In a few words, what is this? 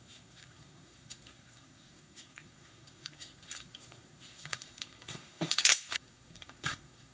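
slime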